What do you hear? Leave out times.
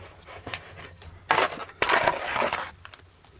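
Steel spade scraping and scooping soil along the floor logs, mixed with boot steps on logs and loose earth.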